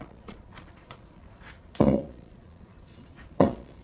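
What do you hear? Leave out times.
Plant pots being handled on a tiled floor: scattered light clicks and knocks.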